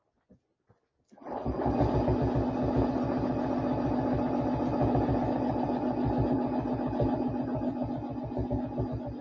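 Sewing machine free-motion quilting with a ruler foot along a clear template. It is silent for about two seconds, then stitches steadily at a fast, even rate and stops at the very end.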